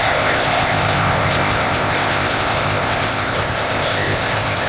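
Fire engine's engine idling steadily: a low, even hum under a constant rushing noise.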